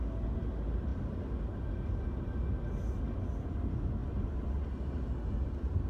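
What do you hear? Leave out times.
Steady low road and engine rumble inside a car's cabin at highway speed.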